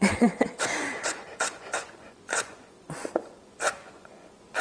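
Kitchen knife cutting through celery stalks onto a bamboo cutting board, a run of short sharp cuts: several quick ones at first, then slowing to about one a second.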